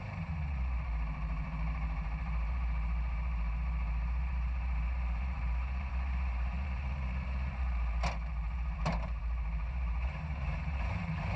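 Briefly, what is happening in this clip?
Engine of a caged racing buggy heard from the cockpit, idling steadily.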